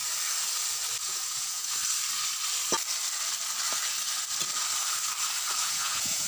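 Marinated mutton sizzling steadily in hot oil in a metal wok, stirred with a metal spatula that scrapes and clinks against the pan, most sharply about two and a half seconds in.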